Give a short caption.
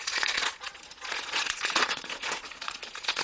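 The crinkly wrapper of an old SkyBox basketball card pack being worked and torn open by hand.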